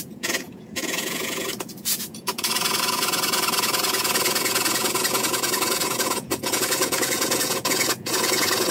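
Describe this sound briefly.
A small hand saw cutting a clamped sheet of clear acrylic in fast back-and-forth strokes, coming in spells broken by short pauses.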